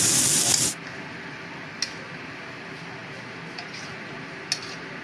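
Chopped taro stems sizzling as they stir-fry in oil in a metal wok, loud for about the first second and then cutting off suddenly. A much quieter low hiss follows, with a few sharp clicks of a metal ladle against the pan.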